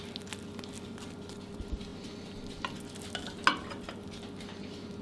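Metal serving spoon scooping baked cheese casserole out of a glass baking dish onto a ceramic serving dish: soft scrapes and light clicks, with one sharper knock a little past halfway, over a steady low hum.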